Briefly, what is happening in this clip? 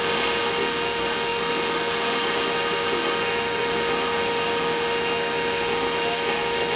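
Wood lathe spinning a bubinga pen blank under a spindle gouge, with a dust collector running: a steady machine hum holding a few even tones, with no breaks.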